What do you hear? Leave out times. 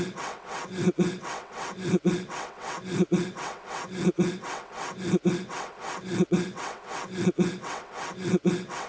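A man blowing at a trick relighting birthday candle in short huffs of breath with a little voice in them. The huffs repeat at an even, rapid rate, over and over.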